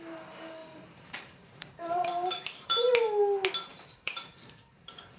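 A metal spoon clinking against a ceramic bowl several times, some clinks leaving a brief ringing tone. Between the clinks comes a toddler's drawn-out vocal sounds, each falling in pitch.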